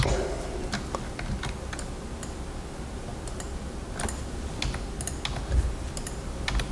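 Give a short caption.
Computer keyboard and mouse clicking: scattered light key and button clicks, including Ctrl+Z undo presses.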